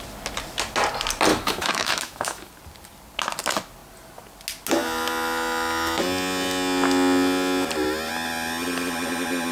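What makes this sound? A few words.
vacuum pump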